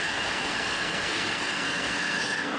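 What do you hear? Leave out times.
KMC sawmill machinery, the mechanical chopsaw and the double arbor gangsaw, running in a steady mechanical din. A high saw whine drops out and returns several times.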